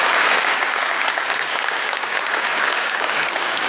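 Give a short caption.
Congregation in a church applauding the newly pronounced couple.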